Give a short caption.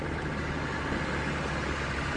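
Mercedes-Benz G-Class engine running steadily as the SUV creeps over a wooden narrow-gauge railway bridge, with a few sharp knocks along the way.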